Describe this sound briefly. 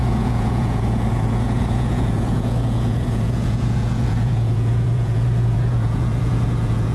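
Cabin sound of an Alpi Pioneer 200 ultralight in flight: its Rotax 912 piston engine and propeller running loud and steady, with an even low hum throughout.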